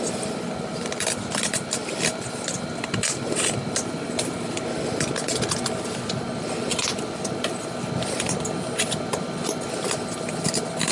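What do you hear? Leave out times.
Carving knife whittling a small wooden figure by hand: short, sharp, irregular clicks and snicks as the blade slices chips from the wood.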